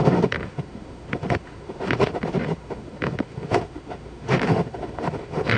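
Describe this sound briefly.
Handling noise from a handheld phone carried about a small room: irregular taps, clicks and rustles.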